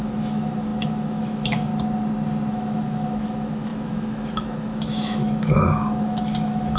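A few sharp, irregularly spaced clicks from a computer mouse and keyboard over a steady low hum.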